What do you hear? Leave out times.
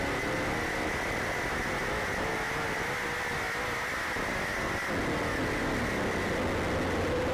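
Super late model dirt race car's V8 engine running hard at racing speed, heard loud from inside the car. The engine note wavers up and down as the car goes through the turns and down the straights, over a steady wash of noise.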